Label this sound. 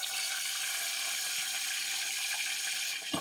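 frying oil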